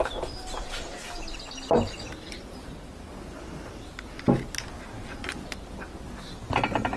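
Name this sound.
rolling pin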